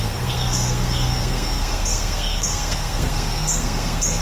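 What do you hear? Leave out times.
Ruby-throated hummingbird giving short, high chip notes, singly and in small runs, over a steady high whine and a low hum.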